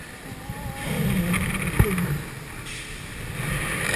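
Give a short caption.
Wind rushing over a helmet-mounted action camera's microphone as the rider swings on a rope swing, swelling and fading with the swing, with a few sharp knocks.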